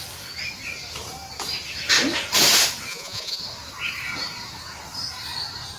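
A wet garment is shaken out or flapped onto a clothesline, a short loud swish about two and a half seconds in, just after a smaller snap. Birds chirp faintly throughout.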